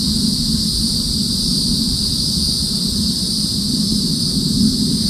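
Steady chorus of summer insects, a constant high-pitched buzz, over a low steady hum.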